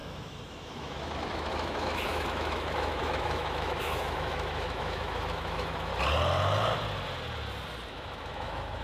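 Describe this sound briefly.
Heavy diesel trucks driving with their engines working hard, in a dense, continuous mechanical noise.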